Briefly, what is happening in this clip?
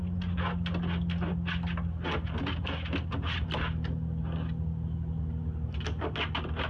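A puppy's paws slapping and splashing in rainwater pooled in a plastic garbage can lid: quick runs of wet taps and splashes, with pauses between.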